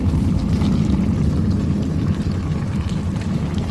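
Chicken and ash gourd curry simmering in a metal kadai on the stove: a steady low rumble with faint scattered bubbling ticks.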